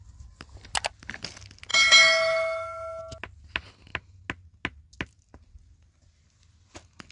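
A sharp strike about one and a half seconds in that rings on like a bell, several clear tones fading over about a second and a half, among scattered knocks and taps.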